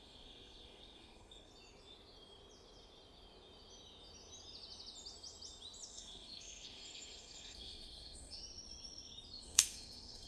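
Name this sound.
birds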